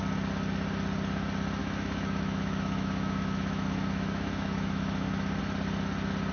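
WEN 56203i inverter generator's small four-stroke engine running steadily while still warming up after a cold start, with the choke being eased in partway to bring the revs up.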